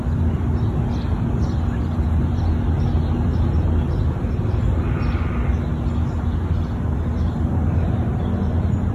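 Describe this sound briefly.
Outdoor yard ambience.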